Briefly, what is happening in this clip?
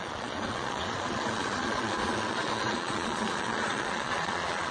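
Tri-ang Hornby OO-gauge model trains running on the track.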